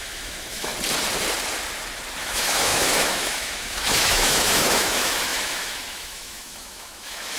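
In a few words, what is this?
ocean waves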